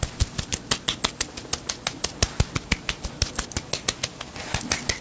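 Close-miked hand sounds: palms slick with milk pressed together and patted against each other, giving a quick, irregular run of small wet clicks, several a second.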